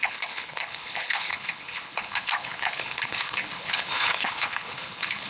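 A spoon stirring in a metal mug, clinking quickly and irregularly against the metal sides.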